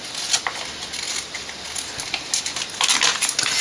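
Scissors cutting the binder-hole strip off a thin clear plastic sheet protector: faint snips and crackles of the plastic, louder about three seconds in as the cut finishes.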